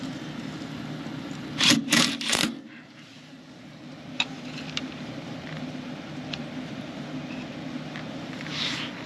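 Mitsubishi mini-split heat pump outdoor unit running steadily in heating mode on high, a low hum of compressor and fan. About one and a half seconds in there are three short, loud bursts of noise, with a couple of faint clicks later.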